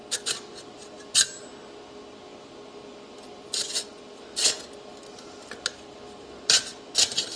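Plasma-cut 14-gauge sheet-steel Christmas-tree cutouts clinking and scraping against each other and the table as they are picked up and test-fitted together. The clinks are sharp and irregular, a dozen or so, over a steady low hum.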